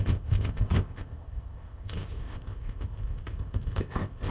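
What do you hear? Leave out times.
Packing tape being scratched at and torn off a large cardboard box: irregular crackling, scraping and clicking of tape and cardboard over a low steady hum.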